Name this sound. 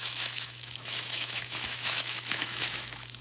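plastic packaging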